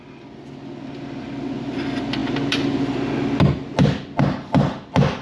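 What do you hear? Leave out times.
Wooden-handled claw hammer driving nails through a metal ceiling molding into a wooden backer board.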